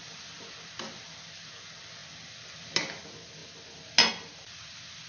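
Chopped vegetables sizzling gently in a nonstick kadai while a metal spatula stirs them. Three sharp knocks of the spatula on the pan come about a half, two and a half and three and a half seconds in, and the last is the loudest.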